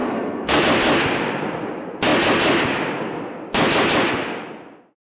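CZW 556 assault rifle in 5.56×45 mm firing three short bursts of automatic fire, a few rapid shots each, about a second and a half apart. Each burst echoes away into the next. The sound cuts off suddenly about four and a half seconds in.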